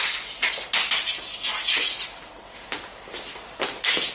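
Chalk writing on a blackboard: a run of sharp, irregular taps and scratches as symbols are chalked up, several strokes a second at times.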